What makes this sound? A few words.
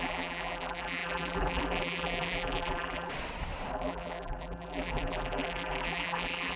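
sea waves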